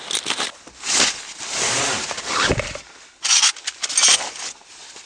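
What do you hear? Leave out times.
Packed nylon tent bag and camping gear being handled and loaded into a car's cargo area: rustling and scraping.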